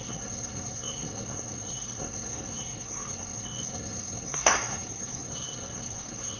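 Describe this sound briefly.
Crickets trilling steadily and high-pitched throughout.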